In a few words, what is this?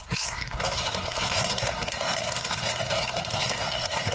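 chewing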